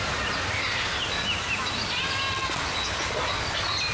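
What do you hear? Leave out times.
Many small birds chirping and twittering in quick, overlapping calls.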